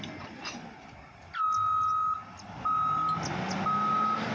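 Reversing alarm of a Sany STG170C motor grader backing up: a steady, single-pitched beep that starts about one and a half seconds in and repeats about once a second. The grader's engine runs faintly underneath.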